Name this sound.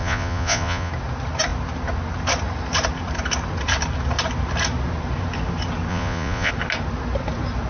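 socket extension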